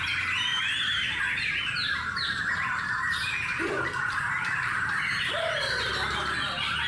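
Several caged murai batu borneo (Bornean white-rumped shamas) singing at once in competition, a dense, unbroken tangle of overlapping whistles, trills and harsh chattering phrases. A couple of lower swooping calls cut through it in the middle.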